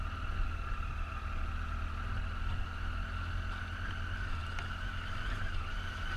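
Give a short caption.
Triumph Tiger motorcycle engine running on a rough dirt track, its pitch rising and falling gently with the throttle, over a constant low rumble of wind and road noise on the helmet camera.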